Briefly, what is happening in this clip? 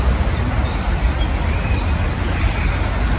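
Park ambience: a steady low rumble with a few faint bird chirps now and then.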